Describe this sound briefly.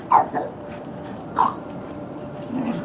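A dog at play barking in short, sharp barks, mostly in quick pairs, about a dozen over the stretch.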